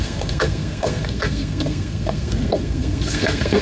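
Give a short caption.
Slime being poked and pressed with the fingertips, giving quiet, irregular little clicks and pops.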